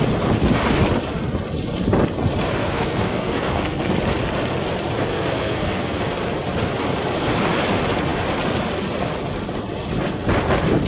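Wind buffeting the microphone of a small camera strapped to a flying kite: a loud, continuous rush of noise that swells and eases in gusts.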